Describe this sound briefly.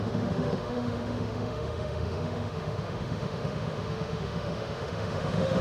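Engines of classic vehicles running as they roll slowly past one after another.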